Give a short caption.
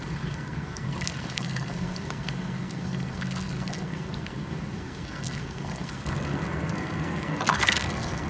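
Small waves lapping onto a pebble lakeshore: a faint, steady wash of water.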